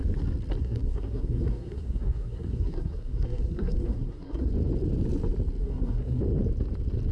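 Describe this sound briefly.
Mountain bike descending a rocky dirt trail, heard from a handlebar-mounted action camera: a steady heavy rumble of wind buffeting the microphone and tyres running over dirt and rock, broken by frequent sharp knocks and rattles from the bike over bumps.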